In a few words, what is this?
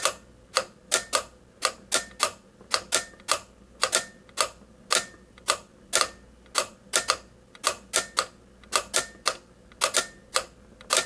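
clicks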